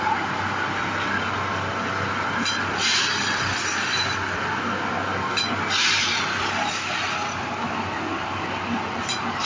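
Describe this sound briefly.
Railway track tamping machine at work.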